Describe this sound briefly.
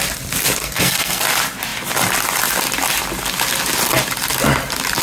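USPS padded flat-rate mailer crinkling and rustling as hands handle it.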